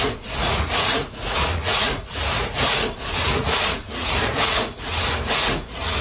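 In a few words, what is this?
crosscut saw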